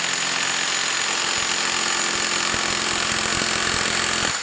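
SeeSii WH710 cordless impact wrench hammering a bolt at full power on a torque-test fixture, a steady rapid rattle that stops about four seconds in.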